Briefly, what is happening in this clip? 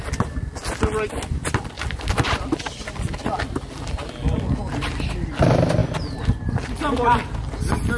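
Basketball bounced on a concrete court, sharp thuds at irregular intervals, with players' voices calling out indistinctly.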